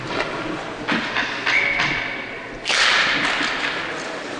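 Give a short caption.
Ice hockey rink sounds of skates and sticks on the ice, with scattered light taps.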